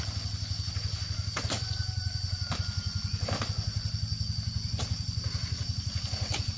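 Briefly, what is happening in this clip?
A small engine running steadily with a fast, even low pulse, with a steady high whine and scattered sharp clicks or knocks.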